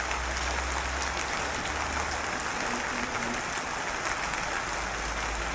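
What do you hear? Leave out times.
Steady, dense pattering hiss, like rain or crackle, with a low rumble that comes and goes.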